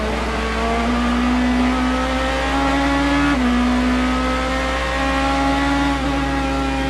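BMW M3 GT race car's V8 engine heard onboard under hard acceleration, its note rising through the revs, dropping sharply with an upshift about halfway through, then climbing again in the next gear.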